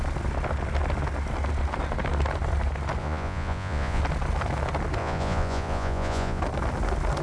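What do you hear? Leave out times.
Steady rain falling during a thunderstorm, with many small drop ticks over a continuous low rumble.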